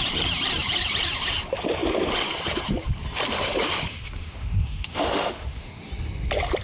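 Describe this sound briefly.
A hooked largemouth bass being reeled in on a baitcasting reel.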